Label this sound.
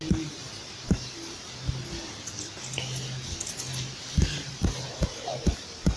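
touchscreen taps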